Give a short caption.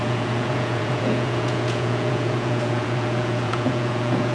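A steady machine hum, with a few brief squeaks of a turbo squeegee pushed across wet paint protection film on a car's hood, pressing out the soapy water.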